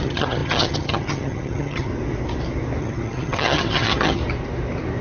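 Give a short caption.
Close-up eating sounds: french fries being chewed, with scattered short crackles and scrapes as fingers pick food scraps off a disposable plate.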